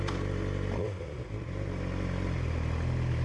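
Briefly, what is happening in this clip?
Suzuki GSX-R 600 inline-four sport-bike engine idling steadily.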